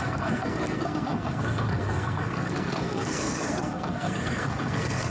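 A fishing boat's engine idling steadily, a continuous low rumble, with a brief hiss about three seconds in.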